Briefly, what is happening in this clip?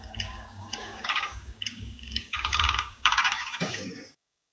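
Battery-powered mini-mixer whipping cream in a glass beaker: the spinning whisk clicks and rattles against the glass in repeated bursts.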